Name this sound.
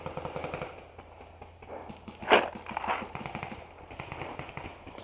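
paintball marker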